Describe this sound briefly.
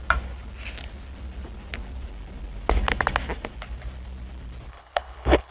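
Sharp clicks and taps on a hardwood floor from a small crocodile moving and lunging, most likely its claws and body scrabbling on the boards.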